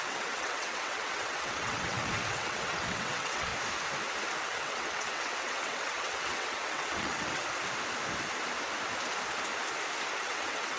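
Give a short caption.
Steady rainfall, an even hiss of rain on leaves and grass.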